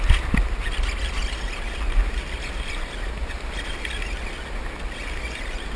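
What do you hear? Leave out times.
Water sloshing and splashing around a kayak as a hooked bass is brought in through thick weeds, over a steady low rumble on the camera microphone.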